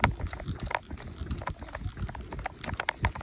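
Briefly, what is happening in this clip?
A marathon runner's footsteps on a paved path, heard close on a handheld phone, with irregular knocks and rubs from the phone in her hand.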